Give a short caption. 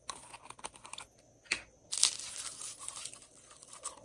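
Clear glossy slime with pink glitter being squeezed, pulled and stretched by hand, giving irregular sticky crackles and pops.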